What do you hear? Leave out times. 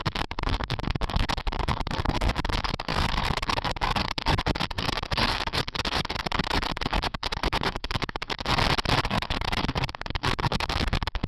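Steady, loud wind noise buffeting the microphone of a camera on a motorcycle riding at speed, with road and engine noise buried under it.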